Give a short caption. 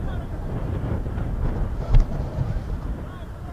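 Wind rumbling on the camera microphone, with faint, indistinct voices and a few sharp clicks.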